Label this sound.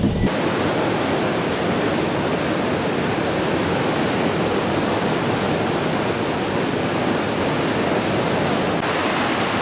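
flowing water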